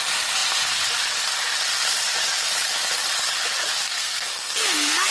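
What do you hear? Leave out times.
Food frying in hot oil in an iron wok over a wood fire, stirred with a metal ladle.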